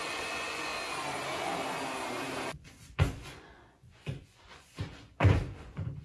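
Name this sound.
vacuum cleaner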